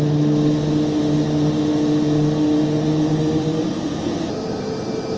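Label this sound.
jet engine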